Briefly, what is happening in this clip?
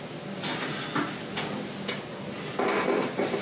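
Hand screwdriver turning self-tapping screws into a fridge's metal mounting frame: scattered small metallic clicks and scrapes.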